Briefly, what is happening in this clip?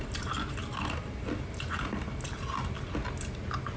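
Clear ice cubes bitten and chewed, many sharp, irregular crunches of ice breaking between the teeth.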